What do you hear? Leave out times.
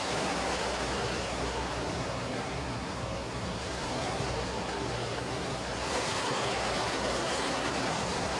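Small waves breaking and washing up on a sandy beach.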